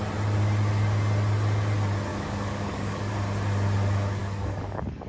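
Twin Yamaha 200 hp outboard motors running steadily at cruising speed, a constant low drone over the rush of wind and the churning wake. The sound drops and gets rougher near the end.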